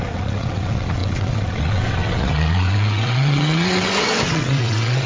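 Custom 4x4 trial buggy's engine running low, then revving up under load as the buggy climbs a rock step: the pitch rises for about two and a half seconds, dips briefly, and holds high. Tyres scrabble on loose rock around the peak of the revs.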